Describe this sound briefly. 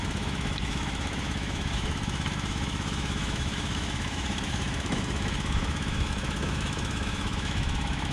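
Small engine running steadily, an even mechanical hum.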